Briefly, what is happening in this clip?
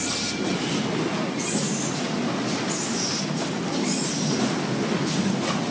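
AG-Pak AP6000 double-wicketed automatic potato bagger and its conveyor running, a loud steady mechanical clatter.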